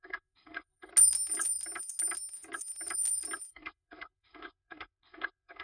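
A clock ticking steadily, about two and a half ticks a second. About a second in, an alarm bell starts ringing loudly and stops after about two and a half seconds, while the ticking carries on.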